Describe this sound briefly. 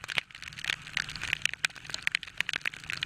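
Heavy rain striking right at the microphone of a motorcycle-mounted camera: a dense, steady crackle of countless drop impacts.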